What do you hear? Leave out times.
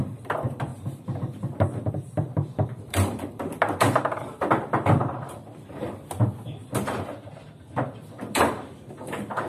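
Foosball table in play: irregular sharp clacks and knocks as the plastic figures strike the ball and the rods bang against the table.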